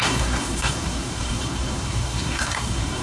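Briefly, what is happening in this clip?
A few light clicks and taps of long acrylic nails on a smartphone as it is picked up off a desk and handled.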